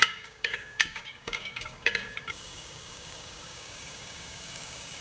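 A few sharp clinks and taps, then, from about two and a half seconds in, a steady sizzle of diced onion and carrot frying in olive oil in an enamelled pot.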